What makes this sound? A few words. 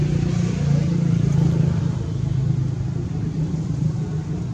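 vehicle engine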